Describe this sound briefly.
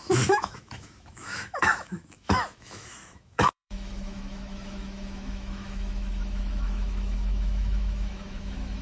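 Several short, rough, cough-like sounds from a cat in a cone collar.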